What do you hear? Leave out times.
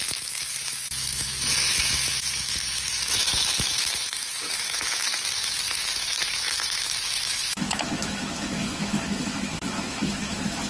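Sliced cucumber sizzling loudly in hot oil in a stainless steel wok, the hiss starting abruptly as the slices go in, with the steel spatula scraping and clicking against the pan as it stirs.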